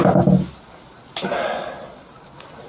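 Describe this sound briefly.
Air rifle barrel and block parts being handled.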